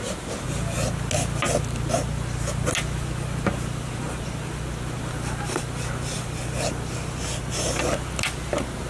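Peeling bottle gourds with a Y-shaped vegetable peeler: irregular sharp clicks and scrapes as the blade strokes down the rind, the loudest about three seconds in and near the end. A steady low hum comes in about half a second in.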